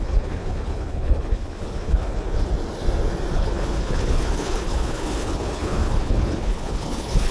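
Wind buffeting the microphone over the wash of sea waves. Swells of surf hiss come about four seconds in and again near the end.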